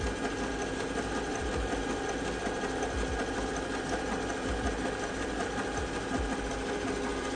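Bosch inline diesel injection pump turning slowly on a Bosch test bench, its test injectors clattering in a fast, even rhythm as it delivers fuel under pressure. This is the sound of a pump that has been bled of air and is delivering properly. A steady hum joins near the end.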